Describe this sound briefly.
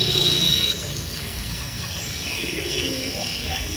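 Wild birds calling and singing over a steady low outdoor background hum.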